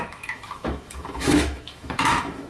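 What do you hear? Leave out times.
Quilting tools handled on a cutting mat: scattered sharp clicks and knocks as an acrylic ruler is set down and shifted over the fabric.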